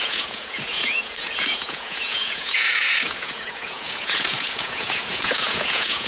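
Spotted hyenas and vultures feeding together at a carcass: scattered knocks and scuffling, wing flaps, and short high chirps, with a brief harsh hiss about two and a half seconds in.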